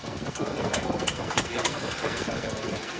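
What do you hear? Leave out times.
People talking in the background over a low, steady engine rumble.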